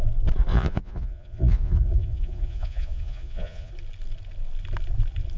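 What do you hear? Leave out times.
Muffled underwater noise picked up inside a GoPro's waterproof housing: a low rumble of water moving around the camera as the diver swims, with scattered sharp clicks and taps.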